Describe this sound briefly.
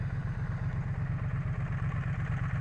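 Triumph Street Twin's 900 cc parallel-twin engine idling with a steady low pulse.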